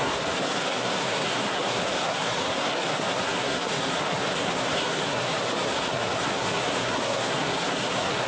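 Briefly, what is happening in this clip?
Mountain stream rushing over rocks and small cascades, a steady even rush of water.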